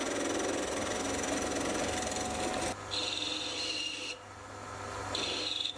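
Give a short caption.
Sieg C3 mini metal lathe running with a steady motor hum while a turning tool cuts a cast aluminium part. The cutting noise starts and stops in short stretches, with a high whine during the cuts.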